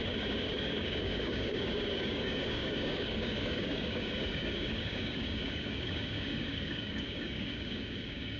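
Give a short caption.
Covered hopper cars of a freight grain train rolling past, with a steady high-pitched tone over the rolling noise.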